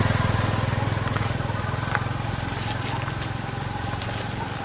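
A motor engine running with a low, even pulse, fading away gradually. A few faint clicks sound over it.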